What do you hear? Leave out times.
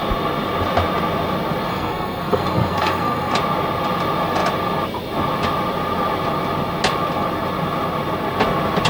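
Steady machinery hum and hiss inside a Mir deep-sea submersible's cabin.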